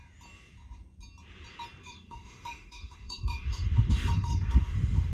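Outdoor ambience at a livestock pen: a run of short, high pings repeating at an uneven pace, with a low rumbling noise that sets in about three seconds in and grows louder.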